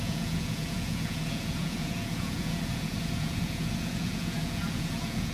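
Tractor engine running steadily under load while pulling a boom sprayer through the field, a low even drone with a faint steady whine above it.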